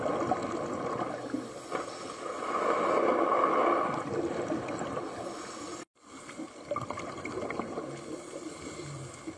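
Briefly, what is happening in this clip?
Scuba diver's breathing heard underwater.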